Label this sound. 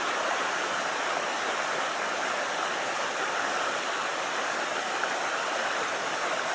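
creek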